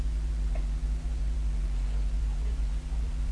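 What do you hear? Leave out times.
Steady low electrical mains hum with evenly spaced overtones, unchanging throughout, with a few faint clicks scattered through it.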